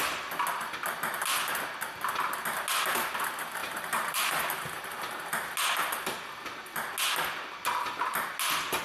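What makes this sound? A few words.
table tennis ball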